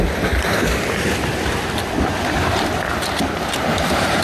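Steady wash of sea surf against the rocks, with wind noise on the microphone and a few brief clicks and knocks.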